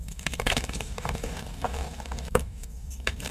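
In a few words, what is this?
gym chalk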